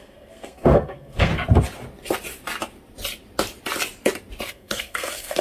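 Kitchen handling sounds from a spoon and a plastic bowl of flour: a thump about half a second in, then a run of light clicks and knocks, and a scraping rustle near the end as the spoon works through the flour.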